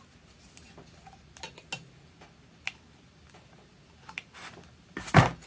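Scattered light clicks and taps of a metal hand tool working at a jet pump's drive shaft seal collar as it is pried out, with one louder knock about five seconds in.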